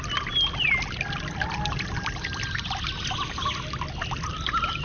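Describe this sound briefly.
Water trickling and pouring steadily, with small splashes throughout. Birds chirp now and then.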